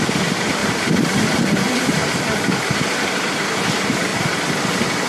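Bulldozer engine running steadily, with a few dull low knocks about one to one and a half seconds in.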